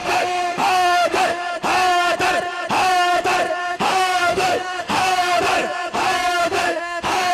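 A crowd chanting a short religious slogan in unison over and over, roughly once a second, led by a man's amplified voice on a microphone.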